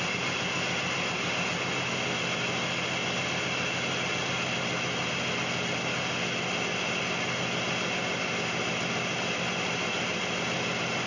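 2005 Jeep Liberty's 3.7-litre V6 idling steadily with misfires on cylinders 4 and 6, which the technician traces to shorted secondary windings in those ignition coils.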